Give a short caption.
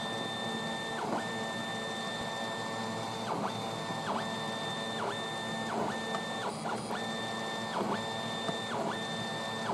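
IC3D FDM 3D printer printing, its stepper motors whining in high steady tones that start and stop with each move of the print head.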